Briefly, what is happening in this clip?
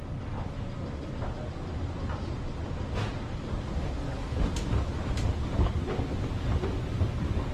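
Low rumble of a subway train moving through an underground station, growing slightly louder.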